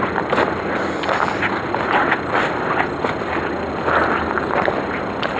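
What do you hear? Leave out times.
Footsteps crunching through dry leaf litter, pine needles and twigs on a forest floor, in an uneven stop-start pace with a few sharper cracks.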